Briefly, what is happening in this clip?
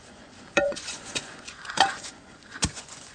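A small folding hand saw splitting a stick of wood against a log.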